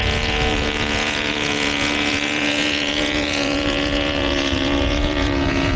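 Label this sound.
aircraft engine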